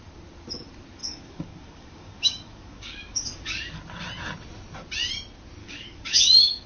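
A small bird chirping: a series of short, high calls that sweep downward in pitch, one sharp call about two and a half seconds in and the loudest, longest one near the end.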